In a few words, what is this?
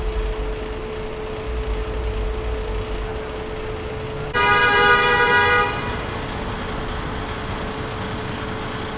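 car horn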